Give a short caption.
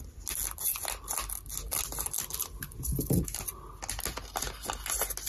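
Foil Yu-Gi-Oh booster pack wrapper being cut with scissors and pulled open, crinkling and tearing in a quick, irregular run of crackles.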